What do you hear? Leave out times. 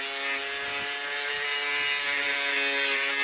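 Electric angle grinder with a disc running against a rusty metal post, a steady motor whine under a loud scraping as it scours the old coating off.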